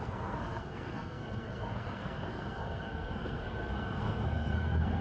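Inside a JR 209 series 2200-subseries electric train car: a steady hum and rumble of the car with a steady high tone over it. The low rumble grows a little louder near the end.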